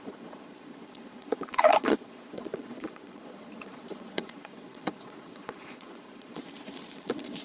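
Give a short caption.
Scattered light clicks and small rattles of a partly disassembled Daiso spinning reel being handled and turned: plastic body, handle and metal bail wire knocking in the hands.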